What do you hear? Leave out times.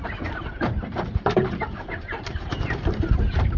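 A flock of young chickens clucking and calling in a wooden coop, with wings flapping and feet scuffling.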